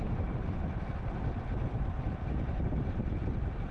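Motorcycle on the move, its engine running under a steady rush of wind and road noise on a bike-mounted microphone.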